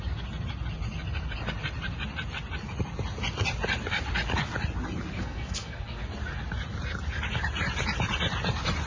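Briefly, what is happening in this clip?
American Bully puppy panting, in several runs of quick breaths.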